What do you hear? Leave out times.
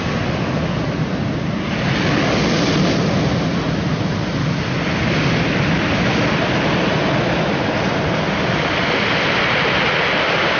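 Sea surf breaking on a cobble beach: a steady wash that swells several times as waves come in.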